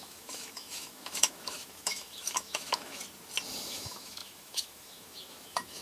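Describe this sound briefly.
Irregular light clicks and taps of metal parts as a Cannondale Headshok damper unit is turned and unscrewed by hand inside the fork steerer.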